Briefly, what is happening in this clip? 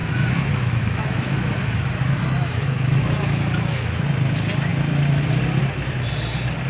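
Steady street noise: a vehicle engine running with a constant low hum, mixed with people's voices in the background.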